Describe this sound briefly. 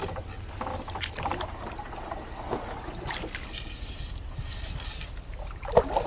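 Canoe paddled through a narrow, grassy creek: paddle strokes swishing and dripping in the water, and grass and reeds brushing along the hull.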